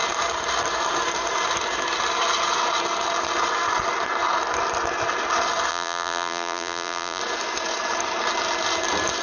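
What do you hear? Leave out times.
Stick (SMAW) welding arc burning on a 6013 rutile electrode, a steady crackling hiss.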